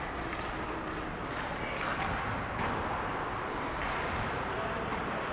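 Hockey skate blades gliding and scraping over the ice in repeated strides, heard up close from a player's helmet-mounted camera, over a steady rush of noise.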